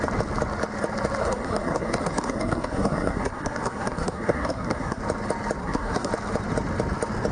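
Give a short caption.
LML scooter engine running while riding.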